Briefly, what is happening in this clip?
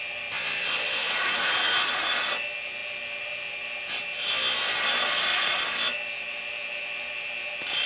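Bench grinder running steadily as its wheel grinds the teeth of a steel sawmill bandsaw blade.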